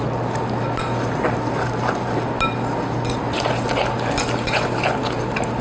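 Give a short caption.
Wire whisk clinking and scraping against a glass mixing bowl while beating a thick powdered-sugar and lemon-juice glaze by hand: quiet, irregular light ticks with a few sharper clinks.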